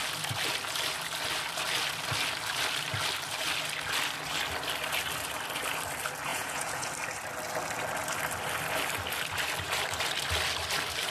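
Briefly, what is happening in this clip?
Fresh palm sap (pathaneer) poured in a thick, steady stream into a large vessel of frothy sap: continuous pouring and splashing of liquid as the pan is filled for boiling into palm jaggery.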